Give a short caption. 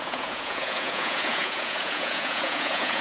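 Small forest creek running and splashing over rocks close to the microphone, a steady rushing water sound.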